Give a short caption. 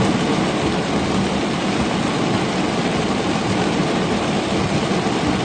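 Heavy rain falling steadily on a car's roof and windscreen, heard from inside the cabin, with the car's engine running underneath.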